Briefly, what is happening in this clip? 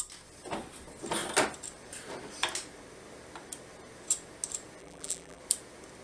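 Small steel nuts and washers clicking and clinking as they are handled and run down the bolts of an aluminium bed plate.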